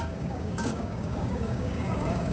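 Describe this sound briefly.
Busy street-kitchen ambience.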